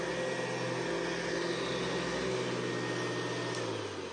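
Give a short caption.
Hoover Convertible U4315 upright vacuum cleaner running steadily on a rug, with a faint high whine over the motor's hum.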